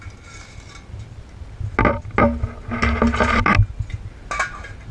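Long metal tongs and blue crabs clanking against a stainless steel stockpot. There are two sharp clanks about one and a half seconds in, then a burst of rattling over a low ring from the pot, and a few lighter knocks after.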